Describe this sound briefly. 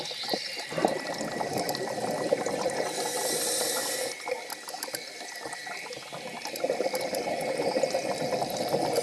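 Scuba diver breathing through a regulator underwater: a short hiss on each inhale.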